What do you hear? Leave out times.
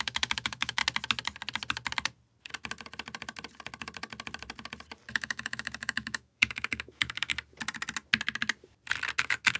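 Typing on a Keychron K3 Max 75% low-profile mechanical keyboard with Gateron Low Profile 2.0 Brown switches and double-shot PBT keycaps: a steady run of key clacks, broken by a few brief pauses.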